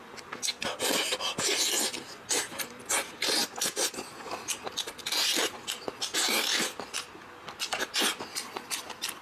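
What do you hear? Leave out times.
Loud, irregular slurping and sucking as marrow is drawn out of braised lamb leg bones, with wet smacking chewing in between.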